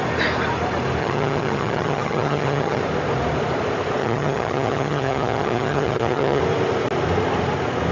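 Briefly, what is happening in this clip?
Diesel Ford Super Duty pickup pulling a weight sled, its engine running hard and loud throughout.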